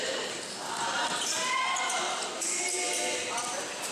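A basketball bounced on a gym's hardwood court during play, the bounces echoing in the large hall, with players' voices calling out.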